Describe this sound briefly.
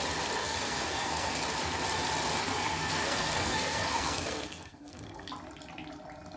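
Bathtub tap running hard into a plastic bucket, the stream splashing into rising, foaming soapy water as the bucket fills.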